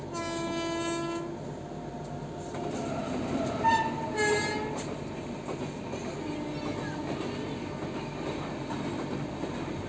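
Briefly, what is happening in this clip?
Indian Railways train running noise heard from a moving train.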